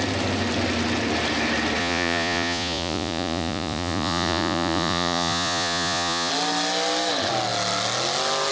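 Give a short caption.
Naturally aspirated two-wheel-drive pulling truck engine idling.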